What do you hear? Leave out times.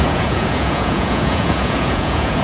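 Floodwater rushing and churning over a concrete drop in a stormwater drain: a steady, loud rush of water.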